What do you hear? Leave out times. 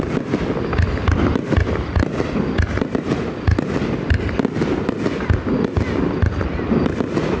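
A festival display of aerial firework shells by Nomura Fireworks going off in a dense, rapid barrage, with many sharp bangs and crackles in quick succession.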